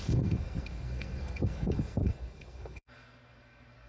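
Low rumble inside a car cabin with a few short, dull knocks, then an abrupt cut about three seconds in to the quiet hum of a room.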